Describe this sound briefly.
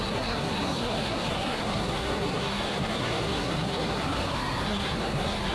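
Outdoor bush ambience: a steady rushing hiss with thin, high insect trills that come and go.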